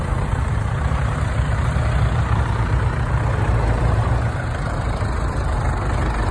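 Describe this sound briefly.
A procession of tractors driving past one after another, their engines running steadily in a low hum.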